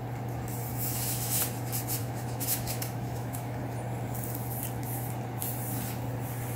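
Paper and card rustling and crackling in irregular short bursts as a handmade paper journal is handled, a card insert tucked into its pocket and a page turned, over a steady low hum.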